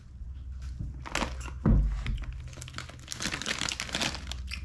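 Crinkling of a foil chip packet, a bag of Smith's salt and vinegar chips, handled and held up, in irregular crackles that are thickest near the end. A single thump about one and a half seconds in, the loudest moment.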